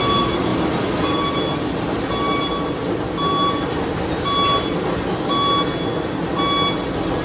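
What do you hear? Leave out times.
Heavy machinery running with a steady noise.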